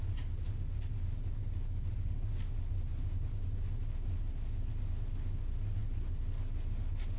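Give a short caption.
Cab noise of an EP07 electric locomotive running along the line.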